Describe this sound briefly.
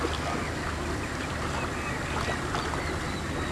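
Small waves lapping against a rocky shore.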